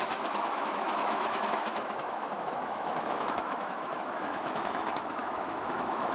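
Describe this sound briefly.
Ride-on miniature railroad train rolling steadily along its track: the continuous rumble and clatter of small steel wheels on the rails.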